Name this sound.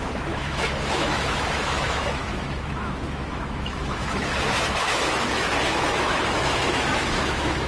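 waves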